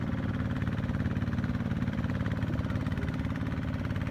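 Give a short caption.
Kubota ZT-140 single-cylinder diesel engines of two-wheel walking tractors running steadily while hauling trailers loaded with rice sacks.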